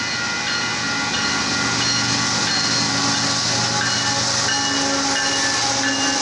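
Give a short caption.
Grade-crossing warning bell ringing steadily in an even pulse as a diesel freight train approaches.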